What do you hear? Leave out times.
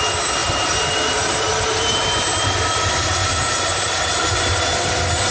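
Erickson S-64 Air-Crane helicopter, built 1967, running on the ground with its main rotor turning: a steady high turbine whine over heavy rotor and engine noise.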